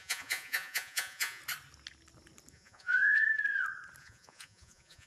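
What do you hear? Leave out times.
Dachshund puppies lapping and licking a milky mash from a plastic basin: faint wet lapping clicks.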